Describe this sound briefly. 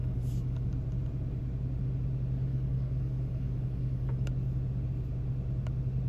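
Steady low hum with a low rumble beneath it, and a few faint clicks scattered through.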